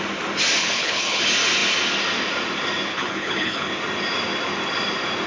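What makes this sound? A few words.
machinery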